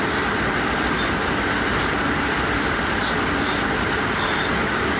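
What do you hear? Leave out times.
Steady running noise of a Class 186 (Bombardier TRAXX) electric locomotive under way on the rails.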